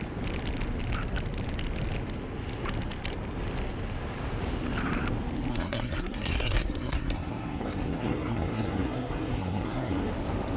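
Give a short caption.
Wind rushing over the microphone on a fast mountain-bike descent of a paved road, with the knobby tyres humming on the asphalt in a tone that rises and falls with speed.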